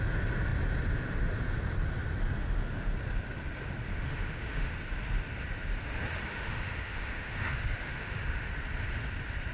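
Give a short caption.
Strong wind buffeting the action-camera microphone in a steady low rumble.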